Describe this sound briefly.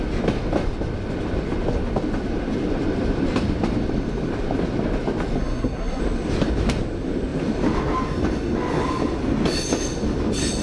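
EN57 electric multiple unit on the move: a steady running rumble with occasional rail-joint clicks.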